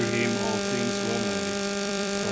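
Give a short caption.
Steady electrical hum with a pitched buzz and a stack of overtones running through the microphone feed, with a man's low voice speaking faintly underneath it.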